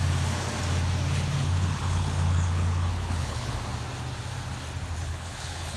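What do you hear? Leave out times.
Traffic moving through an intersection on a wet road.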